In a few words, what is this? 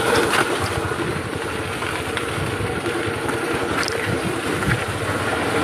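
motorcycle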